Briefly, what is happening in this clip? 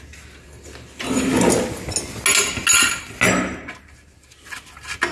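Ratchet wrench clicking in quick runs and steel tools clinking as bolts are run down on a Massey Ferguson tractor's hydraulic lift pump mounting.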